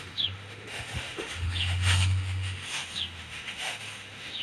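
A small bird chirping over and over, short high falling notes about once a second. About a second in comes a low rumble lasting roughly a second, the loudest sound here.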